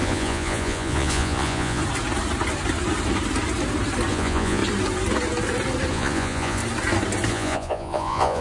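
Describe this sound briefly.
A broody hen clucking.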